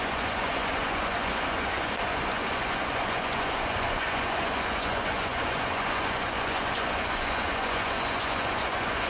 Ascolto il tuo cuore, città. I listen to your heart, city. Several chapters **SCROLL DOWN FOR ALL RECORDINGS** - Its one oclock with rain in the time of COVID19 Soundscape
"It's one o'clock with rain in the time of COVID19" Soundscape
Chapter LXXIII of Ascolto il tuo cuore, città. I listen to your heart, city.
Monday May 11th 2020. Fixed position on an internal (East) terrace at San Salvario district Turin, sixty two days after (but eoight day of Phase II) emergency disposition due to the epidemic of COVID19.
Start at 1:14 a.m. end at 1:32 a.m. duration of recording 18’:15”